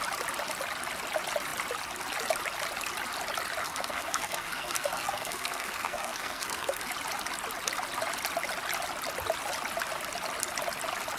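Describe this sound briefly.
Steady running water, like a flowing stream, with fine splashing and no rise and fall.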